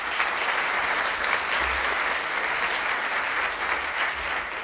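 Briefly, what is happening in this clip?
Audience applauding.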